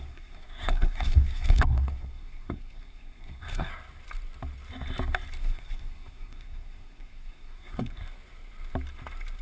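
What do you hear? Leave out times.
Downhill mountain bike ridden fast over a dirt trail with roots and rocks: wind rumbling on the helmet microphone, with the bike clattering and knocking over bumps.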